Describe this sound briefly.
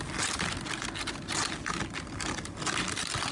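Plastic strapping band strips clicking and scraping against each other as they are woven over and under by hand: an irregular run of soft clicks and rustles.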